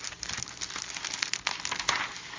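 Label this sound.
plastic bag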